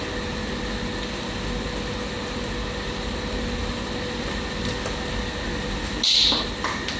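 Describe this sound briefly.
Egg omelette cooking in a frying pan on a gas stove.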